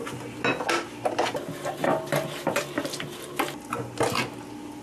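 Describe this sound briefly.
A wooden spoon stirring a wet chili-pepper marinade in a glass mixing bowl, with irregular clinks, knocks and scrapes against the glass.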